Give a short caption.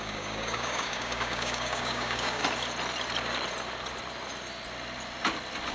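Komatsu D51PX bulldozer's diesel engine running steadily, its pitch stepping up and down several times, with a few sharp metallic knocks.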